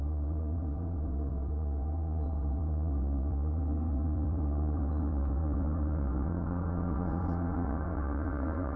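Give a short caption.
Paiste 34-inch Symphonic gong played continuously with a mallet.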